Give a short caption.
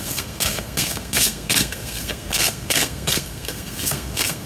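A deck of tarot cards being shuffled by hand, overhand from one hand to the other.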